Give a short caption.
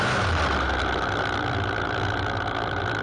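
Gas string trimmer running at high throttle with a steady high whine, its line cutting grass and weeds along a concrete edge.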